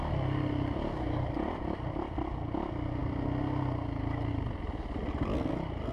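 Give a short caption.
Dirt bike engine running hard on a trail, revving up and down over and over as the throttle is worked.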